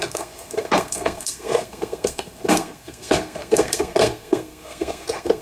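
Hands handling a bundle of control wires and a plastic push-button station: irregular light clicks, taps and rustles.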